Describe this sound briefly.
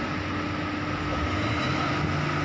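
Heavy construction machinery running: a steady diesel drone throughout.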